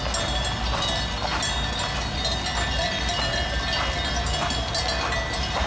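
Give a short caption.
Bells on a grazing flock of sheep, clinking faintly and irregularly, many small strikes overlapping.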